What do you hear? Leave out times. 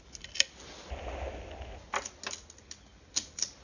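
Masking tape being peeled off a freshly airbrushed HO-scale model locomotive shell: scattered light clicks and taps, with a few short stretches of rustling.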